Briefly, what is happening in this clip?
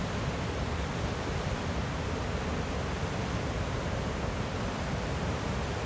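Godafoss waterfall: a broad curtain of river water plunging over a horseshoe-shaped cliff into a pool, a steady, unbroken rush.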